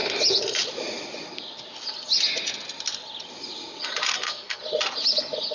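A bird's short high chirps, repeated every couple of seconds, over scattered sharp clicks and knocks.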